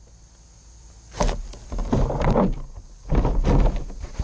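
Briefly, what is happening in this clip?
Knocks, clatter and rustling handling noise from a red RC rock crawler and its mounted camera as the truck tumbles over rocks and is picked up by hand and set back on its wheels. It comes in several irregular bursts.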